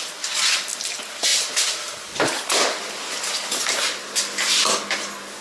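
Irregular knocks and clicks of objects being handled in a small room, the two loudest about two and a half seconds in and again about four and a half seconds in, over a faint steady hum.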